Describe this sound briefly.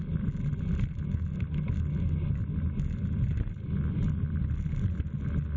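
Steady, loud rush of wind over a racing bicycle's onboard camera microphone at race speed, with a low rumble and no break.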